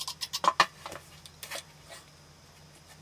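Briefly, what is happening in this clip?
Mosaic floor tiles clicking and tapping against one another and the floor as they are set by hand into thinset, in irregular bursts of sharp clicks with quiet gaps between.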